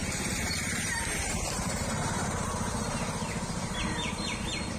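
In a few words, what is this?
motorcycle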